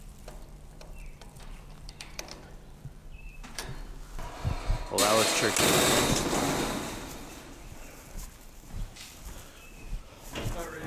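Clicks, knocks and rattles of a lock and a metal mesh dock gate being worked open by hand, with a loud clattering burst about halfway through that fades over a second or so.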